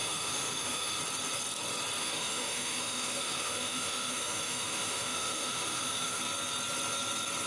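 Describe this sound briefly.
CNC wood lathe's saw-blade cutter, spun at 3000 RPM, cutting a turning wooden baseball bat blank: a steady machine noise with a continuous high tone running through it.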